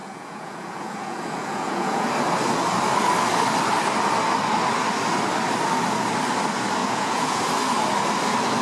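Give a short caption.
Odakyu electric commuter train passing through a station without stopping.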